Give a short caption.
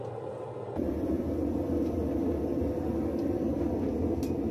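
Hand hammer striking red-hot spring steel held in tongs on an anvil, forging a straight razor blade: runs of sharp strikes with pauses between.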